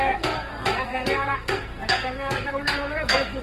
India, Karnataka, Bijapur, Upli Buruz, Jar manufacturing, muezzin
Karnataka, India, 8 March 2011, 18:40